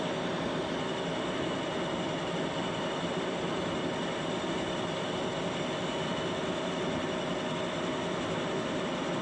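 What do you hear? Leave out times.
Axelson engine lathe running steadily with its spindle spinning a large workpiece: a constant machine hum with several steady whining tones.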